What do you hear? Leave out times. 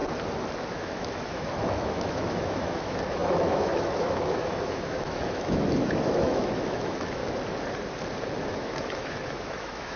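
Rain falling steadily during a thunderstorm, with rolls of thunder swelling and fading several times.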